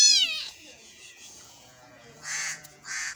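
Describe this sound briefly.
Kitten meowing while it tugs at raw meat.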